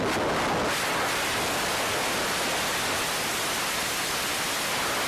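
Loud, steady wind rush over the microphone from a car moving at highway speed: an even hiss with no distinct tones.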